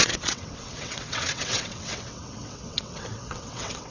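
Foil-laminate ration pouch crinkling and rustling as it is handled, in several short irregular bursts.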